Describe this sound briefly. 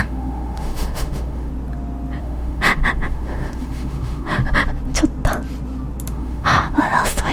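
A woman whispering softly close to a sensitive microphone, in short breathy phrases with pauses between them, over a faint steady hum.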